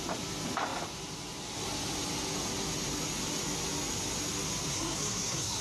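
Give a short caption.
Paper tube sanding and waxing machine line running.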